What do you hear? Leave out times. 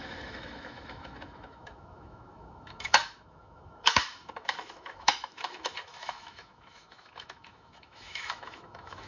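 Irregular clicks, taps and light rattles from hands handling diecast metal model cars and their boxes.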